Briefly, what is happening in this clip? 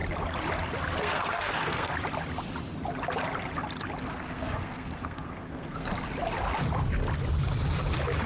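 Small lake waves lapping on a gravel shoreline.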